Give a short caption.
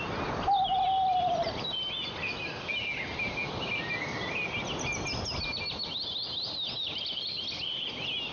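A chorus of small birds chirping and twittering, with a louder short call falling in pitch heard several times.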